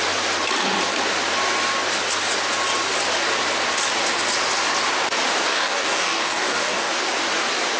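Steady rush of water spilling through the canal lock gates, echoing under the bridge. A brief louder burst comes about a second in, and a few faint clicks around four seconds in.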